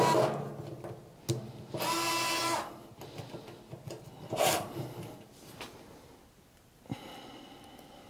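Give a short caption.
Small handheld electric screwdriver driving screws into a battery case.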